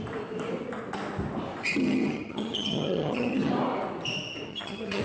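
Table tennis ball in a rally: several sharp hits of rubber paddles and bounces of the celluloid ball on the table, each with a short, high ring.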